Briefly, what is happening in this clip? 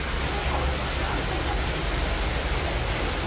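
Water spilling steadily over the rim of a stone fountain basin and splashing into the pool below.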